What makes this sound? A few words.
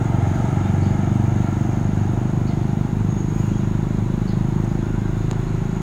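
road traffic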